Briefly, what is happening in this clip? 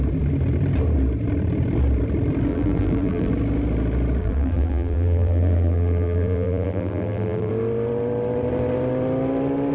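Sport motorcycle engine heard onboard over heavy wind rush.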